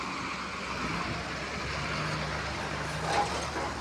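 Roadside traffic: a truck's engine hums under a steady rush of road and wind noise, with one brief sharp knock a little over three seconds in.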